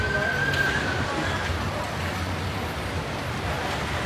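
Steady outdoor harbourside background noise: a low hum and rumble with faint distant voices, and a brief thin high tone in the first second.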